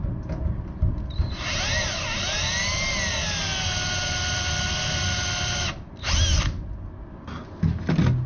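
Cordless drill drilling out the head of a badly set rivet in an aircraft main spar. After a low rumble, the motor whine sags and recovers under load, then runs steady for about four seconds and stops suddenly. A short second burst follows, then light clicks and taps.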